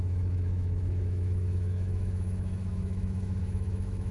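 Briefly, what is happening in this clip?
Diesel engine of an Alstom LINT railcar, heard from inside the passenger compartment as the train gathers speed.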